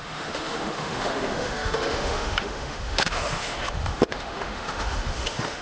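Aggressive inline skate wheels rolling over concrete, with three sharp clacks of skates hitting the surface about halfway through and near the end.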